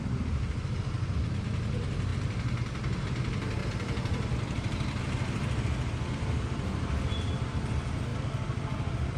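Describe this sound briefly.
Sport motorcycle engine running steadily at low revs, a constant low rumble, as the bike rolls slowly and waits in traffic.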